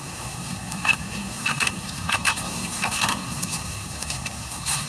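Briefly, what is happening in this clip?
Wagyu cattle drinking beer from a plastic bucket.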